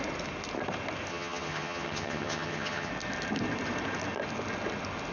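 Bonfire crackling: scattered sharp snaps and pops over a steady hiss, with a few louder pops about half a second in and again past halfway.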